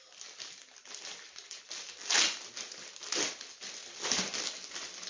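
Clear plastic packaging bag crinkling and rustling as it is pulled open and off a handbag, with three louder crackles about a second apart.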